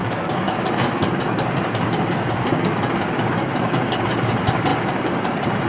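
Steady background hum, machine-like, with a rapid, even ticking running through it.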